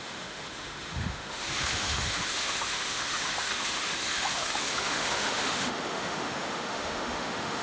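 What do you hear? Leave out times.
Steady rush of a river in flood, its fast current running high over its banks.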